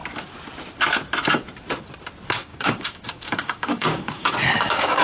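Plastic door-sill scuff plate being pried up with a trim-panel removal tool: a run of irregular sharp clicks and snaps from the plastic and its retaining clips, with a rougher scraping stretch near the end.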